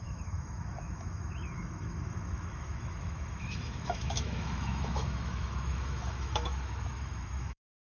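Steady low outdoor rumble with a few faint clicks and chirps scattered through it; it cuts off abruptly just before the end.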